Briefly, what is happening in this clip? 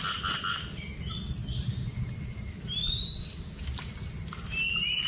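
Birds calling with short, rising whistled chirps at irregular intervals over a steady high insect drone.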